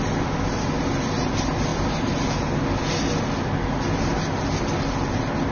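Soft, repeated rubbing of a paper towel wiped over the skin of a freshly tattooed hand, over a steady low background hum.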